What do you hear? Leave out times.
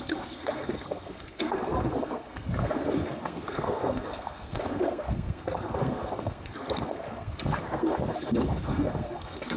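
Canoe being paddled along a calm river.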